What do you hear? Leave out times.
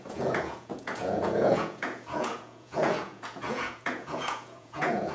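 Ping-pong ball clicking repeatedly off paddles and the table during a rally, mixed with a German shepherd's barks and whines.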